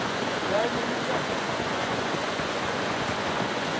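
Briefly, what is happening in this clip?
Heavy rain pouring onto flooded streets, a dense steady hiss.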